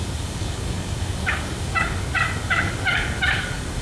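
A run of six turkey yelps, about three a second, each louder than the last.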